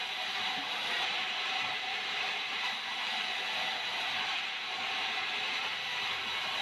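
Band sawmill cutting a log lengthwise: the band saw blade runs through the wood with a loud, even hiss that holds steady throughout.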